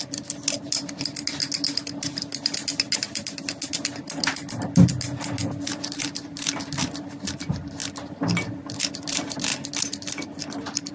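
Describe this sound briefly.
Double-bladed kitchen scissors snipping green onion into a stainless steel pot.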